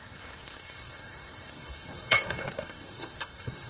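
Steady sizzling hiss of frying, with a short run of clinks and scrapes of a spatula against a skillet about two seconds in.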